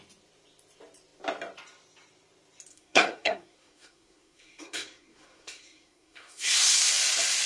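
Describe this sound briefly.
A few light clicks and knocks.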